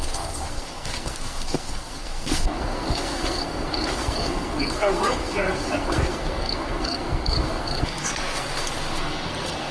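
Footsteps of hikers going down a steep dirt trail: irregular thumps and scuffs of feet on earth, roots and stones. A short high pip repeats about three times half a second in two runs, once before the middle and once near the end.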